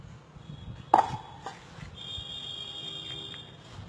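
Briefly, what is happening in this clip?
Fired clay bricks knocking against each other in a tall stack: a few sharp clacks.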